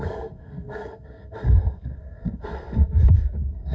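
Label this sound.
breathing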